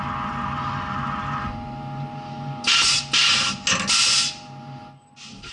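Skyfire SVM1 CNC milling machine humming steadily, then three short, loud bursts in quick succession about two and a half seconds in, followed by a few fainter ones, as a tool is released and swapped by hand in the spindle during a manual tool change.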